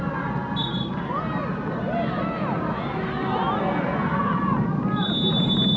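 Players' voices shouting and calling on a football pitch over steady open-air ambience, with a brief high steady tone about half a second in and again near the end.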